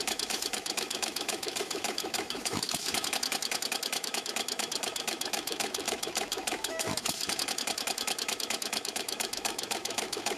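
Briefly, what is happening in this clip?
Stuart Little Major hit-and-miss engine running: a fast, light mechanical clatter throughout.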